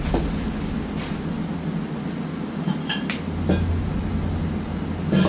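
A few light metal clinks and taps of bolts and tools being handled, scattered at irregular intervals over a steady low hum.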